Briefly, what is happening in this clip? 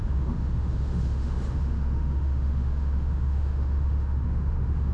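Ford Focus 1.6 petrol four-cylinder being driven.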